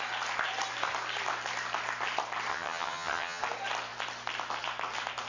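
A church congregation applauding in praise, with steady dense clapping and voices calling out among it.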